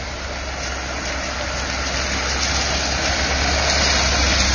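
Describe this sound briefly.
A Lada Riva estate car driving through a shallow ford: its engine running under the hiss of water thrown up by the tyres.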